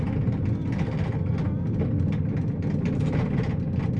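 Steady low rumble inside a cable car cabin as it travels along the cable.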